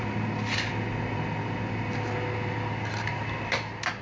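A trowel working wet cement around a PVC pipe: a short scrape about a second in and two sharp taps near the end, over a steady low hum.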